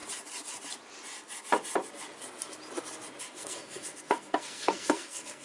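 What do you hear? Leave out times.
Pad of 00 steel wool scrubbed quickly back and forth over a wooden drawer front wet with boiled linseed oil, a fast run of short rasping strokes that lifts the old crazed shellac.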